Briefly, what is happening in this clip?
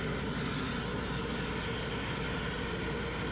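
Grit-blasting nozzle running continuously: a steady, loud rush of compressed air and abrasive grit stripping rust and paint from steel.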